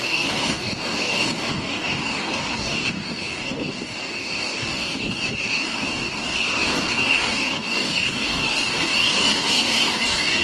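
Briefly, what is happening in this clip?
Military fighter jet engines running on the ground: a steady high whine over a lower rumble that swells and fades a couple of times.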